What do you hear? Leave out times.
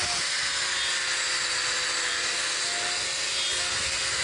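Angle grinder with a toothed steel wood-rasp disc (Rotarex Black Mamba) carving wood: the motor's whine, its pitch wavering up and down, over the rasping of the disc's teeth tearing through the wood.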